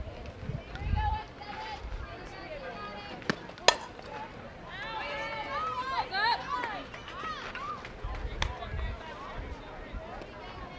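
Players and spectators at a softball game calling out and chanting, several high voices at once, loudest in the middle of the stretch. A single sharp crack comes about three and a half seconds in, and wind rumbles on the microphone now and then.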